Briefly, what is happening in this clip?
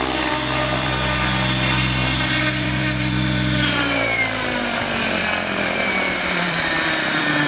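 Align T-Rex 800 RC helicopter carrying a spray tank, flying: a steady rotor-and-drive drone that grows louder as it passes close.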